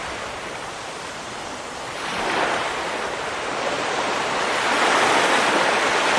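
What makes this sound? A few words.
waves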